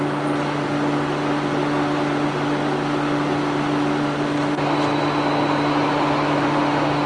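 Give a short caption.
A steady low mechanical hum with an even hiss over it, unchanging throughout.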